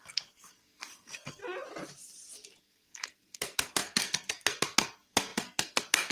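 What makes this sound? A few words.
toy box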